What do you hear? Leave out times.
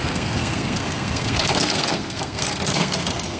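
Steady rain during a thunderstorm.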